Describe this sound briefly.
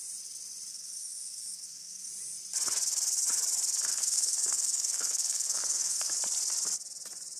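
Loud, steady, high-pitched buzzing of a cicada chorus in hot summer weather, with footsteps on the track.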